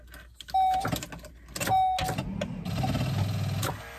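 A van's dashboard warning chime beeps twice, then the starter cranks the engine for about two seconds; the van has a fault.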